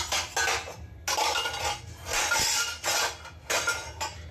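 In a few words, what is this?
dishes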